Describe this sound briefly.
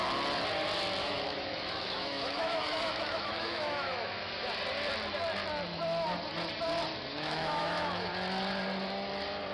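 Several autocross cars racing on a dirt circuit, their engines revving up and falling off again and again as they take the corners.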